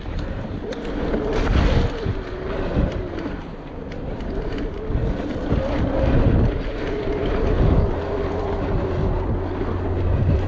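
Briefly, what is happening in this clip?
Mountain bike ridden fast down a trail: tyres rumbling over gravel and rocks, with the bike rattling over the bumps and wind buffeting the microphone.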